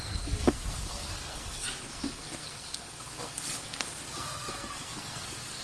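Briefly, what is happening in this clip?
Outdoor rural ambience with birds chirping in short, scattered calls, over a low rumble.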